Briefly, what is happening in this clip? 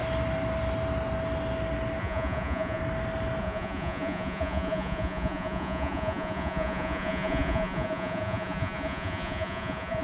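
Jet airliner running on the ground: a steady, unchanging whine over a low rumble.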